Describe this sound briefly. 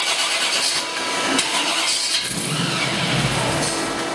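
Blown 357 cubic inch small-block Chevy V8 with a 6-71 supercharger and two Holley carburettors, running on an engine stand, its pitch rising and falling at times as the throttle is worked.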